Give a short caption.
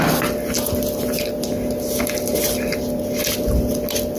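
Foil gum wrapper and cardboard gum pack being handled and peeled open by hand: irregular crinkling with many sharp little crackles and ticks.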